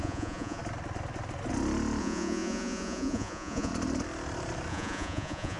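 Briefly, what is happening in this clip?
Dirt bike engine running under way, its pitch rising and falling as the throttle opens and closes.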